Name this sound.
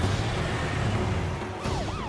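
fire truck siren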